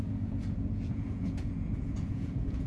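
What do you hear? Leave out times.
Regional train heard from inside the carriage, running over the station tracks with a steady low rumble and a few sharp clicks and knocks from the wheels.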